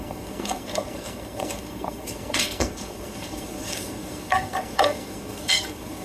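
Handling of a blue plastic cup of popcorn at a counter: scattered light clicks and knocks as popcorn is picked out and eaten, with a few sharper taps on the cup, the loudest a little past four and a half seconds in.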